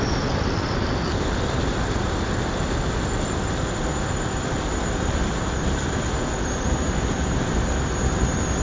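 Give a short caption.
Electric RC plane's Turnigy D3536 brushless motor and APC-style 8x6E propeller running in flight, a high whine that drifts slowly up and down in pitch, over heavy wind rush on the onboard camera's microphone.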